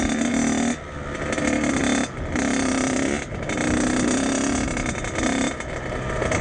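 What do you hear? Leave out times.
Dirt bike engine revving hard and easing off over and over, its pitch rising and falling with the throttle.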